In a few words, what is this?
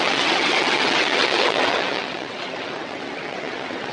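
ocean waves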